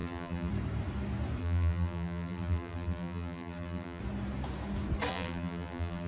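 Steady low mechanical hum, with a faint low tone pulsing on and off about once a second. A brief hissing burst about five seconds in.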